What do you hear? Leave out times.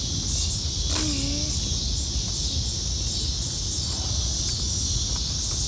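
A steady, high-pitched chorus of insects with a low rumble underneath.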